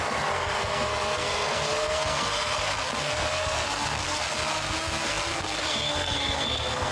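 On-board sound of a U.S. Legend race car at speed. Its Yamaha motorcycle engine runs hard at high revs, the pitch climbing slowly and easing back over a steady rush of noise. A thin, high steady whine joins near the end.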